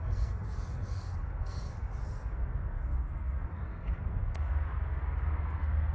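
Wind buffeting the microphone outdoors, a steady low rumble, with a run of short high-pitched calls about two a second during the first two and a half seconds and a single sharp click about four and a half seconds in.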